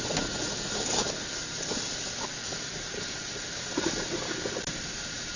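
Kitchen faucet running a steady stream of hot water into the plastic tub of a collapsible portable washing machine, filling it: a faint, even hiss of running water.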